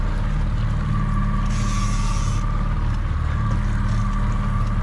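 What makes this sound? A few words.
boat engine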